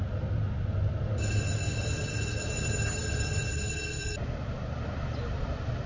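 A high, steady electric warning signal at a lock sounds for about three seconds, starting about a second in and cutting off suddenly, over a steady low rumble.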